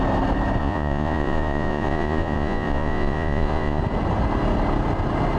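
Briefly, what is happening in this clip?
Cross-country rally car's engine driven hard, its pitch repeatedly climbing and dropping back as it is revved through the gears, over a constant loud rush of drivetrain and road noise.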